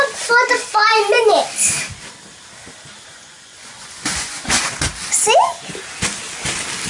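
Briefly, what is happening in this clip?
Young children's high-pitched voices calling out in short bursts.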